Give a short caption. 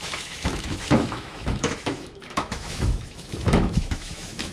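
Water from a garden hose spraying into a metal roof gutter, with irregular knocks and bumps throughout.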